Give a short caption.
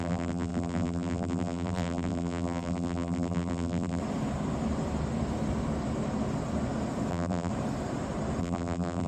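Steady low machine drone with a constant hum, unchanging throughout.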